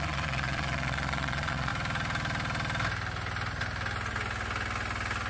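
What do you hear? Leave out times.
Small farm tractor engine running steadily under work, as when harrowing a field.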